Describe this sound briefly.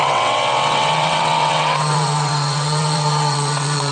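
Small two-stroke chainsaw cutting through a large felled tree trunk.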